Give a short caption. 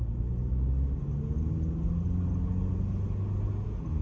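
Car driving on an open road, heard from inside the cabin: a steady low engine and road rumble.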